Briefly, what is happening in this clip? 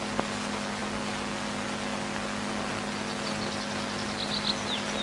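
Steady hiss and low hum of an old film soundtrack.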